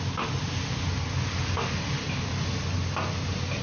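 Chopped chicken sizzling in a large iron wok as a long metal ladle stir-fries it. The ladle clanks against the wok three times, about every second and a half.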